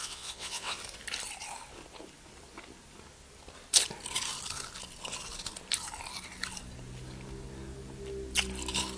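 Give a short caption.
Close-up eating of a hard-packed snowball.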